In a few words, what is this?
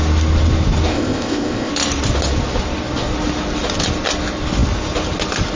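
fuser assembly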